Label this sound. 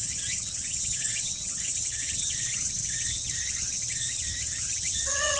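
cat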